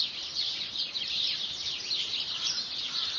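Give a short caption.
Many small songbirds chirping and twittering together in a dense, unbroken chorus of quick high notes.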